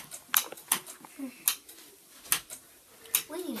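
A handful of short, sharp clicks and knocks at uneven intervals, then a child's voice crying out near the end.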